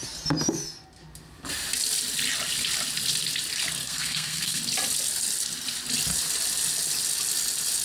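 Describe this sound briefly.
A few knocks in the stainless steel kitchen sink.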